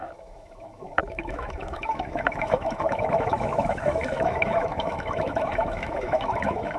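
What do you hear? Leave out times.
Scuba breathing through a regulator, heard underwater: short hissing inhalations through the demand valve alternating with longer bubbling exhalations, over a steady hum, with a few sharp clicks.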